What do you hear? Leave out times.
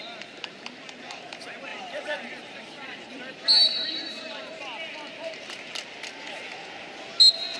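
Wrestling arena ambience.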